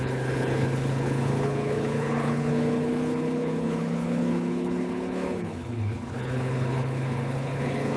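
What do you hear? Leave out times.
Dodge Viper race car's V10 engine heard from the cockpit, pulling hard as the car accelerates.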